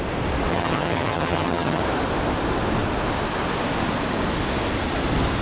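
Ocean surf breaking and washing up a sandy beach, a steady rushing noise, with wind rumbling on the microphone.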